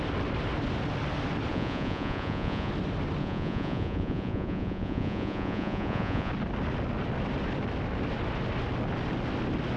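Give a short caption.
BMW K1200R Sport's inline-four engine running steadily under heavy wind noise on the microphone.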